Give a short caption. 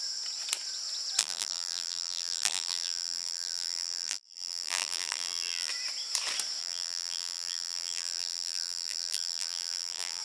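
Steady high-pitched insect drone, cicadas or crickets.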